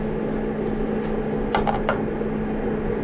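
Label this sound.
dip pen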